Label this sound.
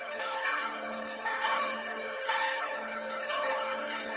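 church bell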